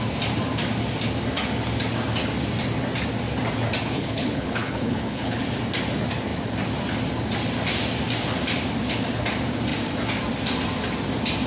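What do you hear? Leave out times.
Refurbished Simonazzi rotary bottle filler running under test: a steady machine hum with many light clicks from its moving parts.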